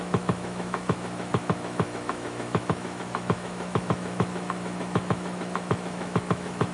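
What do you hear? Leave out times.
Electric stair-climbing hand truck running.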